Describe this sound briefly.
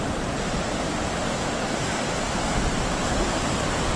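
Ocean surf washing over a rocky shoreline.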